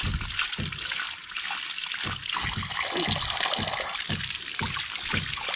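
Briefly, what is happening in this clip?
Water pouring from a hose pipe over a hand rinsing freshly picked coriander greens, splashing onto a concrete stand.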